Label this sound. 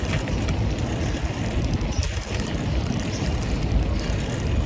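bicycle ride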